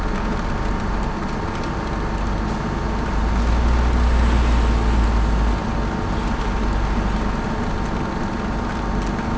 Jazminų g. 13 - Large air vent amidst droplets
Large air vent of an industrial building humming amidst rain droplets dripping from the roof. Recorded with ZOOM H5.